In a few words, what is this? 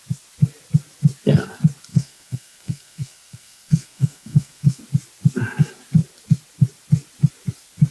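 mouse scroll wheel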